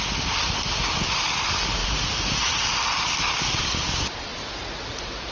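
Wood campfire burning with occasional sharp crackles over a rushing hiss that swells and fades. The sound cuts off abruptly a little over four seconds in, leaving a quieter steady hiss.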